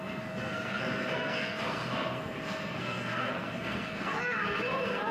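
Background chatter of museum visitors over a faint steady tone, with one voice coming through more clearly about four and a half seconds in.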